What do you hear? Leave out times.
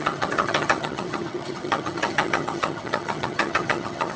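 Metal lathe running as a threading die held at the tailstock cuts threads on 1018 cold-rolled round stock, with a steady hum and rapid clicking; the lathe lacks the low-end gearing to turn the die well.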